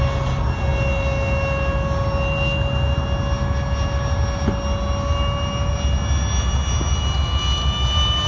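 Electric ducted fan of a remote-controlled foam F/A-18 jet (Starmax F-18) whining steadily in flight, its pitch creeping slightly upward. At the very end the pitch falls away sharply.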